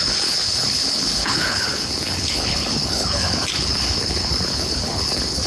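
Steady high insect chorus, one unbroken buzz, over a low rumble, with two sharp clicks: one about one and a half seconds in, one near four seconds.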